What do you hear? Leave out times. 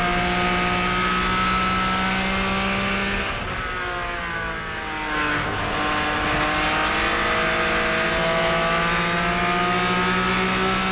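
Datsun 240Z race car's 2.4-litre straight-six heard from inside the cockpit, running hard at racing speed.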